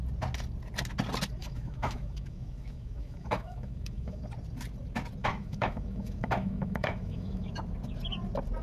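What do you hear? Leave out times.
A large, heavy knife chopping a raw chicken into pieces on a round wooden chopping block: sharp single chops at an uneven pace, in runs with short pauses between them.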